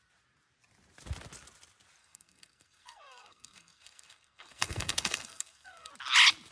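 Parakeets arriving on tree branches: a dull knock, then a loud burst of wing flapping and rattling twigs in the middle, and harsh screeching calls with falling pitch. The loudest is a short, piercing shriek near the end.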